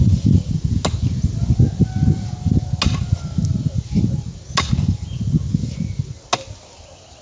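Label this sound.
pickaxe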